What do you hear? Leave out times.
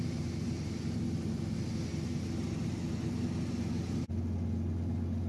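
Robinson R22 helicopter heard from inside the cabin in flight: the piston engine and rotors run steadily with several low steady pitches under a hiss.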